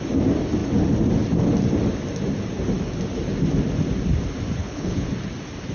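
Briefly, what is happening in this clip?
Heavy rain falling steadily in a thunderstorm. Deep rumbles of thunder swell up several times.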